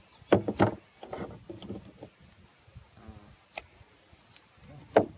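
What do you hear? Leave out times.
Sharp knocks and clunks on a wooden tabletop as a whole pig is wired onto a rebar spit.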